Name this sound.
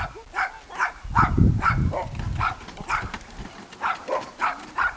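dog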